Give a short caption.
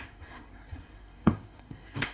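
Kitchen knife cutting through raw potatoes into wedges.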